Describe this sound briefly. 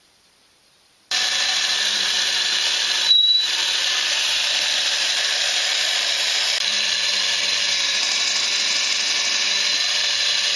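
Drill press running, its twist bit boring crosswise through a steel hex bolt clamped in a machine vise.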